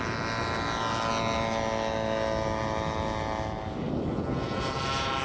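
Petrol engine of a large scale radio-control model plane, a single-engine trainer model, running with its pitch slowly falling as it flies low past. About four seconds in it gives way to the steady running of a twin-engine scale model's engines on its take-off run.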